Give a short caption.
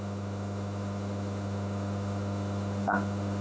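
Steady low electrical mains hum in the recording.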